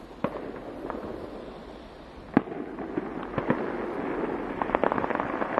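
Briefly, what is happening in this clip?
Fireworks display: aerial shells bursting, with many sharp bangs over a dense crackle.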